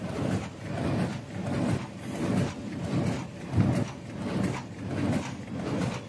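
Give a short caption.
Paper cup forming machine running.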